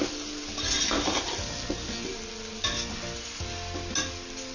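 A steel spatula stirring a thick chana and potato masala in a pressure cooker while the masala sizzles, with sharp scrapes and knocks against the pot three times: about one, three and four seconds in.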